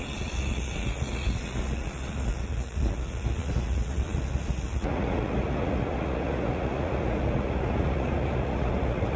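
Gusting wind buffeting the microphone, then, after a sudden change about four and a half seconds in, the steady rushing rumble of a ship loader's conveyor pouring iron ore down its chute.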